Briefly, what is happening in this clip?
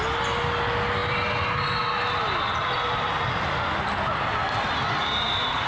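Indoor volleyball being played: balls being hit and bouncing on the courts, with short high shoe squeaks over a steady babble of voices in a large hall.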